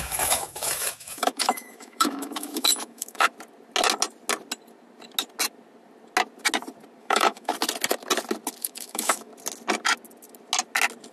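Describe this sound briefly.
Small desk items being handled and moved: a rapid string of clicks, clinks and rattles from bottles, boxes and a clear plastic drawer case full of small accessories.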